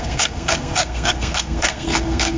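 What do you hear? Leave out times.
Chef's knife chopping peeled garlic cloves on a wooden cutting board.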